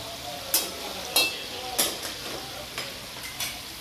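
Chicken pieces and whole tomatoes sizzling in hot oil in a steel karahi, with a metal ladle stirring and knocking against the pan in about five sharp, ringing clinks.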